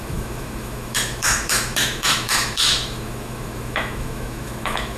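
A jar of loose setting powder knocked against a wooden table seven times in quick succession, about four sharp taps a second, then once more and a few light clicks near the end: tapping to shake more powder out through the sifter.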